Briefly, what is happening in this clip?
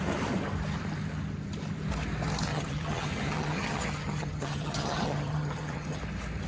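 A plastic fork stirring and scraping flaked fish salad on a paper plate, with a few light clicks, over a steady low outdoor rumble.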